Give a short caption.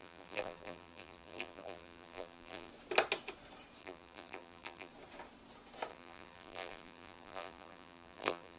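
Screwdriver turning screws into the plastic housing of a Singer Graflex Study Mate II filmstrip viewer: irregular small clicks, scrapes and knocks of the tool and the case, with a few sharper knocks.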